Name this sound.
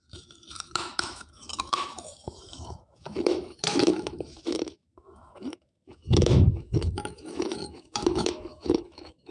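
clay chewing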